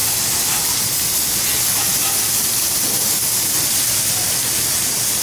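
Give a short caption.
Fine water spray from a hose nozzle hissing steadily as it sweeps across the painted metal side of a fire engine.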